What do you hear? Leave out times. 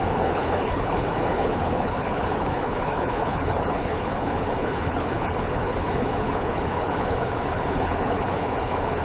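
NYC subway L train car running through the tunnel, heard from inside the car.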